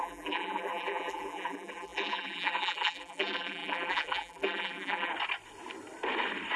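Garbled soundtrack of a damaged video disc played through computer speakers: harsh, noisy sound that breaks up and cuts in and out in irregular chunks as the playback glitches.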